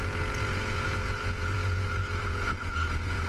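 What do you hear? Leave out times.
Clone-class racing kart's single-cylinder four-stroke engine at race pace, heard close up from on board the kart, its pitch rising and falling gently as the driver lifts and gets back on the throttle.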